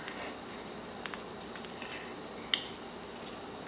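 Hot frying oil in a cast-iron pot crackling faintly, with a few light ticks and one sharper pop about two-thirds of the way through.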